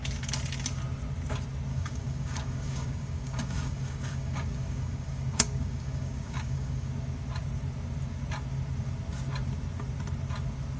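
Scattered faint ticks and clicks over a steady low hum, with one sharper click about five and a half seconds in.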